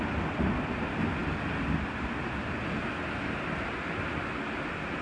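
Heavy rain pelting down in the strong wind of a severe thunderstorm: a steady, loud rush of noise with no let-up.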